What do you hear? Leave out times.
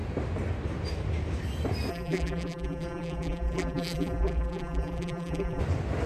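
Freight cars of a mixed manifest train (covered hoppers, tank cars, boxcars) rolling steadily past: a continuous low rumble of steel wheels on rail with frequent clickety-clack from wheels crossing rail joints.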